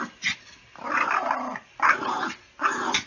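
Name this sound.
dog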